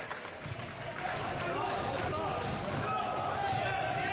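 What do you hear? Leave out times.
Basketball bouncing on a hardwood gym floor during play, with spectators' voices and shouts echoing around a large hall.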